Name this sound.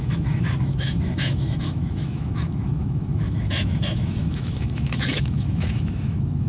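dog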